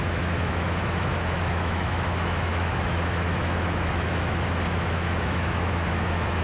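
Steady drone of a Cessna 177RG Cardinal's four-cylinder Lycoming engine and constant-speed propeller heard inside the cabin, at reduced approach power with the propeller set full forward.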